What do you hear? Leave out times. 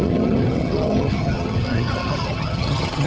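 Folkrace cars racing on a dirt track, their engines revving and shifting pitch up and down through the gears.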